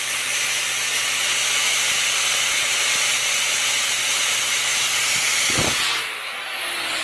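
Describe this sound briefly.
Power grinder with an abrasive cut-off disc cutting through a small steel screw, throwing sparks.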